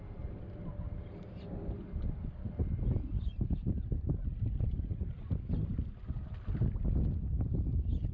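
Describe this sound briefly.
Strong wind buffeting the microphone.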